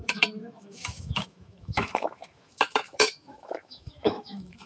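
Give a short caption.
Metal serving utensils, a steel ladle and chopsticks, clinking and scraping against a stainless steel bowl and a large wok as stew is ladled out: irregular clinks.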